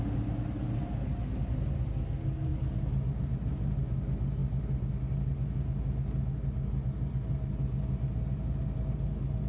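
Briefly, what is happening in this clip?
Car engine running steadily while driving, a continuous low rumble heard from inside the cabin of a hot rod.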